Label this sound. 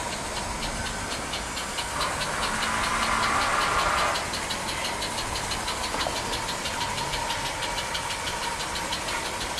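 model steam locomotive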